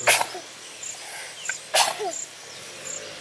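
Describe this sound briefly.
Baby monkeys moving in tall grass.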